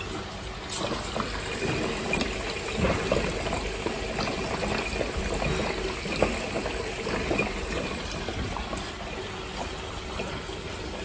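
Aquarium filter water trickling and splashing into the tank, with many small pops and a steady low hum underneath.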